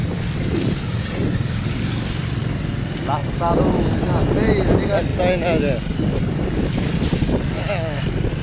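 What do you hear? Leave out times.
Motorcycle engines running steadily at low speed over a rough dirt track, a continuous low drone throughout, with voices calling out now and then.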